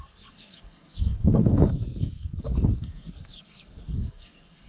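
Small birds chirping repeatedly in the background, with louder low, rough noises about a second in and again around three and four seconds in.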